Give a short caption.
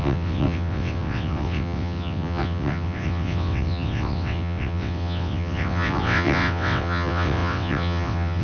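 Ducks quacking repeatedly in short calls.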